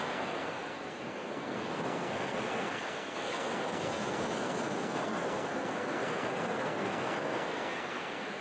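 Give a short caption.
Small sea waves breaking and washing up a beach.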